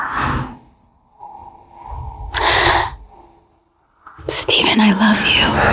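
A man's emotional breathing while close to tears: a breathy sigh at the start and a sharp in-breath about two and a half seconds in. Louder broken vocal sounds follow near the end.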